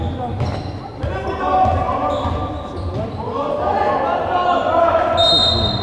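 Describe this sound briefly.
Basketball bouncing on a hardwood gym floor amid spectators' shouting in a large hall.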